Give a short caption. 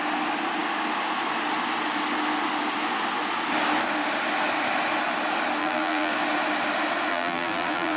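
VR Sr2 electric locomotive and its passenger coaches moving past, a steady rumble and rush of wheels on rails with a low steady electrical hum.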